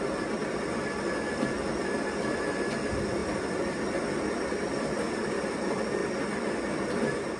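Sunbeam Barista Max espresso machine's built-in burr grinder grinding coffee beans into the portafilter. It runs steadily with a faint high whine and stops suddenly near the end.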